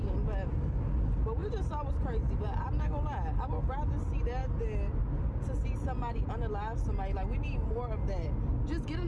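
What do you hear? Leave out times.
A voice going on continuously over a steady low rumble of a car cabin.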